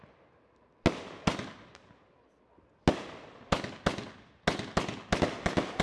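Aerial fireworks going off with sharp bangs, each followed by a fading crackle. A few bangs come a second or two apart, then the bangs quicken into a rapid volley of several a second, with a whistling tone rising near the end.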